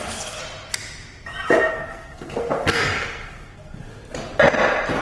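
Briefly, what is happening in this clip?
Loaded barbell and plates hitting the gym floor.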